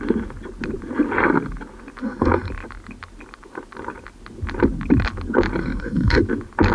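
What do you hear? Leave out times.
Water lapping and slapping against a stand-up paddleboard.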